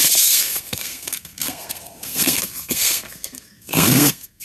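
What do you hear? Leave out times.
Packing tape being pulled and torn by hand off a cardboard box's seam, in a series of short rips with the cardboard scraping.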